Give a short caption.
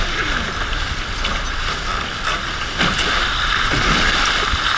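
Water rushing and splashing steadily past the hulls of a Hobie 16 catamaran under sail, with wind rumbling on the microphone.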